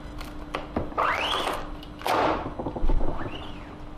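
Screen-printing squeegee dragged across the ink-flooded mesh screen, giving short scraping strokes that rise and fall in pitch. There is a sharp knock about halfway through and a heavy thud just after, from the squeegee and wooden frame being handled on the press.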